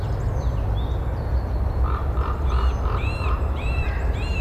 Tartu linna asutus Kalmistu, Kalmistu, Tartu, Estonia - Crows and Ravens in raveyard
Crows are chasing ravens in Tartu Raadi graveyard. ORTF 2xMKH8040